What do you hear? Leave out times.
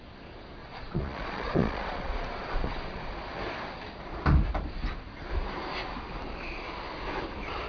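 A person being dragged across a carpeted floor into a closet: soft rustling broken by a handful of thumps and knocks.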